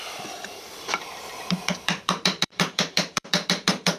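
A single light knock about a second in, then a quick run of light wooden knocks, about eight a second, from near the middle on. This is the dovetail tail board being tapped down onto the pin board to seat the joint for a test fit.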